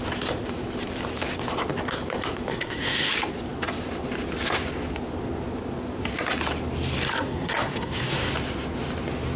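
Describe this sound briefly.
Paper rustling and crinkling as hands slide tags out of pockets and turn the stiff, layered pages of a handmade junk journal. Now and then there is a sharp paper snap or tap.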